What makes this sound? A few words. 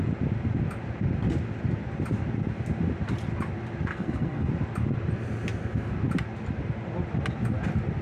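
clicking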